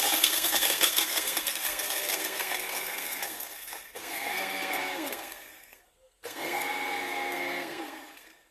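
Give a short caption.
Orpat 1200-watt mixer grinder grinding whole brick in its stainless steel jar. It is switched on in several bursts with short pauses.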